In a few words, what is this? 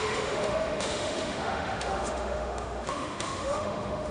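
badminton racket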